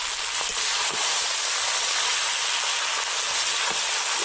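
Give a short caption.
Noodles and dried buffalo meat frying in hot oil.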